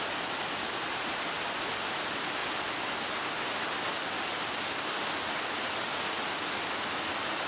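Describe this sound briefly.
Waterfall cascading over rock ledges.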